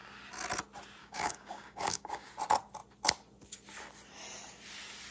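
Scissors snipping through cotton quilt batting, several cuts about half a second apart, stopping about three seconds in.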